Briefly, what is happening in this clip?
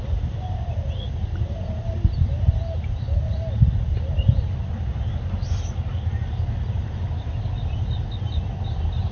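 Birds chirping now and then over a steady low rumble.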